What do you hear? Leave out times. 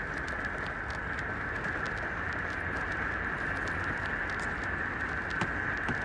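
Puppy suckling at its mother's teat: a run of small, irregular clicks and smacks over a steady high hiss.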